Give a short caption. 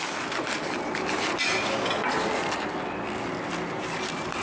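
Hands handling a nylon blood pressure cuff: the fabric rustles and crackles.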